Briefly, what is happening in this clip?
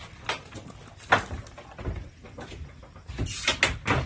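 Scattered knocks, thumps and sharp clicks inside a horse trailer as a horse is tied in its stall and a person walks down the trailer floor.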